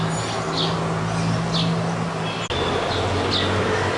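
Short, high bird chirps repeat about once a second over a steady low hum. The hum cuts off abruptly just past the middle.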